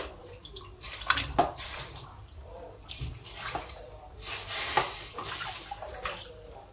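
Raw meat pieces being washed by hand in a stainless steel bowl of water: irregular sloshing and splashing, with a few sharp knocks as pieces are handled and moved into a metal pot.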